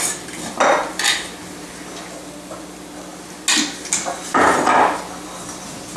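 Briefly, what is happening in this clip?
Glass jar of flour and its metal screw lid clinking and knocking against the countertop as the lid comes off, flour is poured out and the jar is set down. About six sharp clinks with quiet between.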